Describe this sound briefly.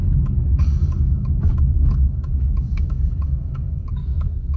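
Car cabin noise.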